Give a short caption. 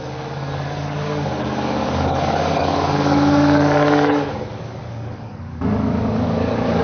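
Muscle-car V8 exhausts driving past one after another. The first engine climbs in pitch and loudness.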